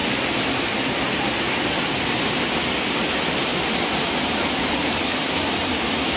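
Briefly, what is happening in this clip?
Steady rush of a waterfall pouring over rocks into a pool, an even, unbroken noise.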